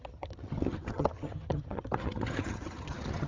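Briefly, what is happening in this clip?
Hurried movement on a carpeted floor: irregular thumps, knocks and rustling as someone kneels and shuffles about, with handling noise from the phone held close to the floor.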